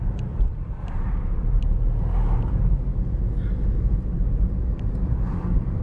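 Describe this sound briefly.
Car cabin noise while driving slowly: a steady low rumble of engine and tyres heard from inside the car, with a few faint ticks.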